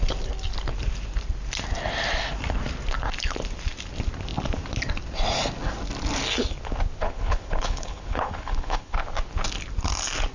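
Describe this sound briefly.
A person eating close to the microphone, chewing and biting through mouthfuls of chicken biryani, mutton and naan, with a dense, continuous run of mouth clicks and smacks.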